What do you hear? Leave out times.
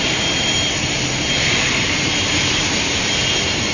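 Steady hiss and hum of factory-floor background noise in a large workshop hall.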